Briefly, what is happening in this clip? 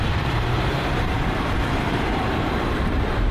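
John Deere 6215R tractor towing a Dewulf RQ2060 two-row potato harvester driving past.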